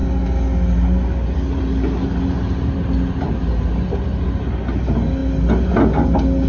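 Sumitomo hydraulic excavator's diesel engine running steadily under load as it digs and swings, dumping a bucket of dirt into a dump truck's bed, with a short clatter about five and a half seconds in.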